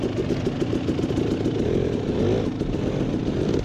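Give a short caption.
Husqvarna enduro dirt bike engine revving up and down continuously while ridden along a rough trail, with scattered knocks and clatter from the bike over the bumpy ground.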